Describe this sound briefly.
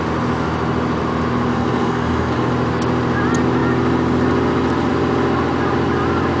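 Road vehicle engine running while driving, heard from inside the moving vehicle.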